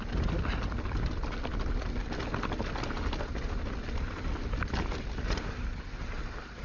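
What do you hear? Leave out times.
Mountain bike descending a rough, stony track: tyres crunching over loose rock, with constant knocks and rattles from the bike as it is pounded over the stones, over a low wind rumble on the camera's microphone.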